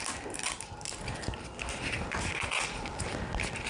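Plastic wrapping on a lip crayon being handled and peeled off, giving scattered light crackles and clicks, with a sharper click about three and a half seconds in.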